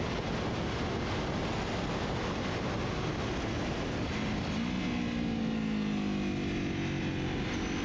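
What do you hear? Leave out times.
Sport motorcycle engine heard onboard at racetrack speed, its pitch climbing under acceleration and dropping off under braking several times, under a constant rush of wind.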